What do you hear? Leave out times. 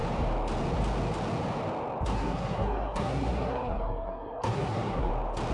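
A Glock 19 9 mm pistol being fired in quick, steady succession.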